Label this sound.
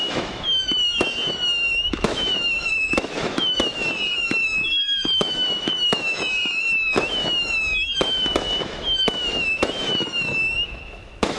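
fireworks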